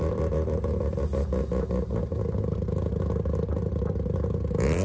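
A classic sports car's engine idling steadily with a slightly uneven, choppy beat, then briefly rising in pitch just before the end.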